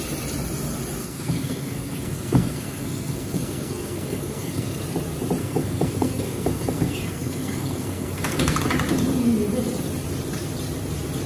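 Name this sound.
hose sprayer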